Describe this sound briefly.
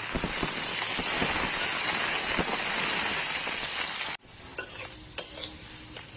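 Bitter gourd strips frying in hot mustard oil in a metal kadai.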